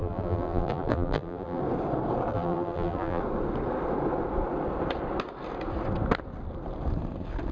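Skateboard wheels rolling over a rough paved path with a steady rumble, broken by several sharp clacks; the loudest clack comes about two-thirds of the way through, and the rolling is quieter after it.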